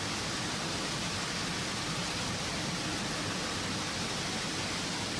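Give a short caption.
Steady noise of a trawler's fish-processing deck: water running through the bleeding tank and steel conveyors carrying fish.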